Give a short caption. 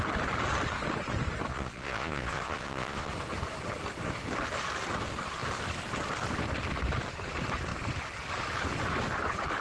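Wind buffeting the microphone of a moving motorcycle, with the bike's running engine and road noise beneath it.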